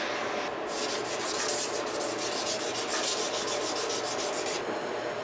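Abrasive paper rubbed by hand over the freshly quenched steel hammer head in quick, rhythmic back-and-forth scratchy strokes, starting about half a second in and stopping about a second before the end.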